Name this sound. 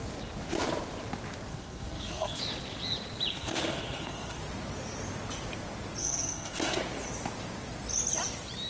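tennis racket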